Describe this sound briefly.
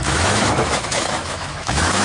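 A motorcycle engine revving hard in a burnout, its pitch rising and falling over and over before it drops away. After a cut, a pickup truck engine runs low with scattered cracks and clatter.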